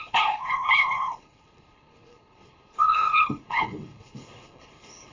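A stressed adolescent dog whining in its wire pen. It gives a long high whine right at the start, then a shorter one about two and a half seconds in and a brief cry just after.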